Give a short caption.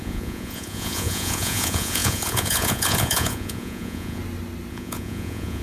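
Wire whisk beating cheesecake batter in a glass bowl.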